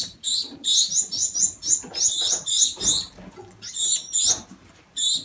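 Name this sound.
finch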